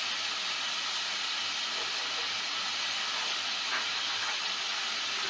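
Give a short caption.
Steam locomotive venting steam.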